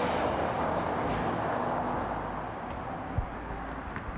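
Road traffic noise from a street, a steady rush that fades over a few seconds as a vehicle passes away, with one soft low thump about three and a half seconds in.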